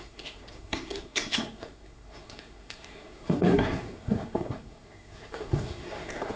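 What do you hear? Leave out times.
Handling noise from an old Hoover Dustette 2614B hand vacuum being taken apart while switched off: scattered clicks and knocks of its plastic body as the front section with the cloth dust bag is twisted off.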